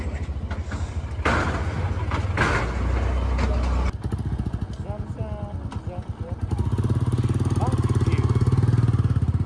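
Motorcycle engines running at idle, a steady low pulsing note with a few brief voices over it. The sound changes abruptly about four seconds in, and a louder, steady engine note takes over from about seven seconds.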